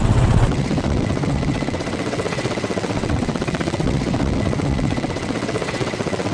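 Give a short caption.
Ka-52 attack helicopter with coaxial rotors in flight: loud, steady rotor and turbine noise with a heavy low rumble.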